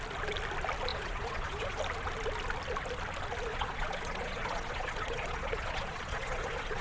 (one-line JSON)
{"title": "Grand Glaize Creek, Valley Park, Missouri, USA - Grand Glaize Creek", "date": "2022-01-09 14:54:00", "description": "Recording of Grand Glaize Creek and autos crossing bridge.", "latitude": "38.55", "longitude": "-90.46", "altitude": "128", "timezone": "America/Chicago"}